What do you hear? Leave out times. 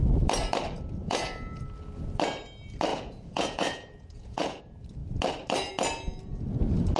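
Glock 34 9mm pistol firing a long string of quick shots in irregular groups, with steel plate targets ringing after hits.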